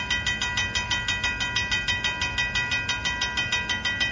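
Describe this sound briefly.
Vintage mechanical railroad-crossing bell ringing fast and without pause, in rapid even strokes. It is the warning that the crossing is active while a freight train occupies it. A low rumble runs underneath.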